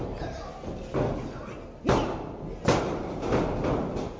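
Sharp hand slaps on a wrestling-ring mat: a referee counting a pin, with two loud slaps under a second apart past the middle and a weaker one before them, over crowd chatter. Near the end a held, rising call from the crowd begins.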